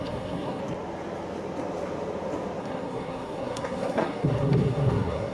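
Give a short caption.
Light metal-on-metal clinks and scrapes as a steel workpiece is handled and seated in the jaws of a dividing head's chuck.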